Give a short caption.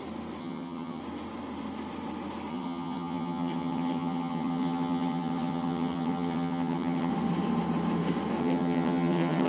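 Two coupled TGM4-series diesel-hydraulic shunting locomotives running past on the track.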